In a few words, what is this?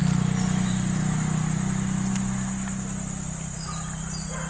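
crickets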